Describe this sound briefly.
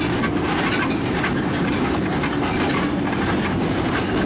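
Tram running along its track, heard from on board: a steady rolling rumble and hum, with irregular clacks of the wheels over rail joints.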